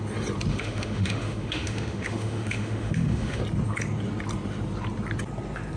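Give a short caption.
A person biting and chewing meat off a teriyaki pork chop bone, with many short, scattered clicks of teeth and mouth.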